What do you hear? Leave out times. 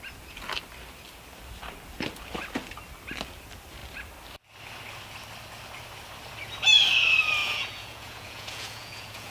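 Songbirds calling outdoors.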